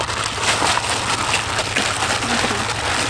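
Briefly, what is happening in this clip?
Thin plastic food-prep gloves crinkling and wet flour-and-egg coating squelching as hands knead and turn whole raw chickens in a metal bowl.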